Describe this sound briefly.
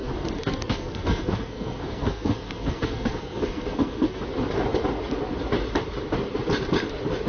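Passenger train of the Guwahati–Silchar Express running along the line: a steady heavy rumble of the coach with frequent irregular clicks and knocks from the wheels over the rails.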